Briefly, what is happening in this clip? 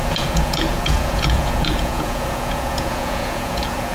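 Light, sharp clicks and taps from a metal BGA reball fixture being handled and adjusted by hand.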